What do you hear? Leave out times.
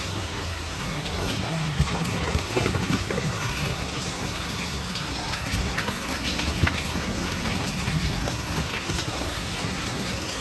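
Floodwater rushing along a flooded street: a steady wash of moving water with a low rumble underneath and scattered small splashes.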